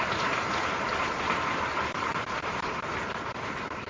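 A large audience applauding in a big hall: dense, even clapping that eases off a little toward the end.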